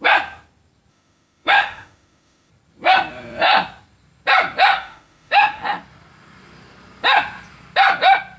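Small white dog barking repeatedly: about eleven barks, some single and some in quick pairs, with short pauses between them.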